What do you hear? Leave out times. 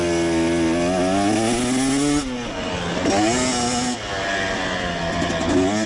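KTM 250 dirt bike engine revving under way.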